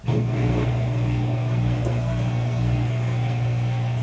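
An Electrolux front-load washer's pump switches on suddenly about a quarter second in and runs with a steady low hum.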